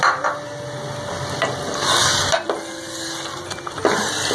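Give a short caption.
Wooden spatula stirring loose, watery dal mash (split urad dal) in a metal pot, scraping through it and knocking against the pot several times, over a light sizzle.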